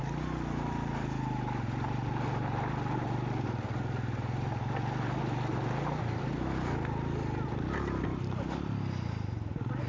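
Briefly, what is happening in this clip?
Motorcycle engine running at low speed through a shallow, rocky stream crossing.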